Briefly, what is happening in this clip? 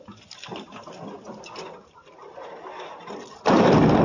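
Old corrugated metal roofing sheets clattering and scraping under foot and hand.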